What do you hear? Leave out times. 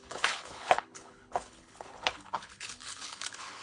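Crinkling of the clear plastic film covering a diamond painting canvas as it is handled and smoothed flat by hand, in irregular rustles with a few sharper crackles.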